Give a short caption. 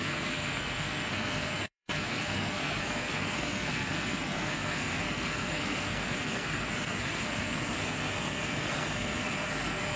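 Mineral processing plant machinery running, vibrating screens among it: a steady, loud hiss and drone.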